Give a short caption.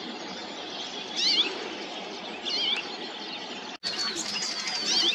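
Several songbirds singing at once: overlapping songs and calls made of many short, high, sweeping notes.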